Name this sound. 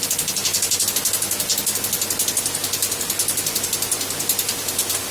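paintbrush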